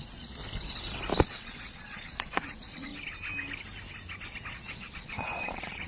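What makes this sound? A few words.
small birds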